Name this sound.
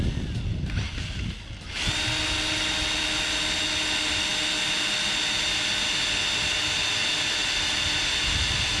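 cordless drill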